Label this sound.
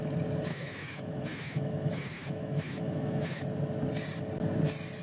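spray can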